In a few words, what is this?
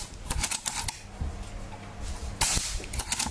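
air rifle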